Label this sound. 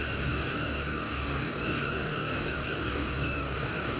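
blender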